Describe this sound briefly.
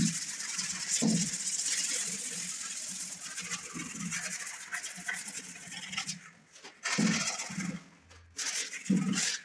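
150-grit sandpaper rubbed by hand over an old teak tabletop in rapid back-and-forth scratching strokes, pausing briefly a few times. A few dull bumps come in among the strokes.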